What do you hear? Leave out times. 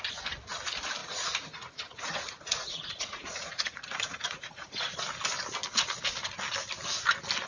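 A litter of Brittany puppies suckling from their mother, making a quick, irregular run of small clicking and smacking sounds.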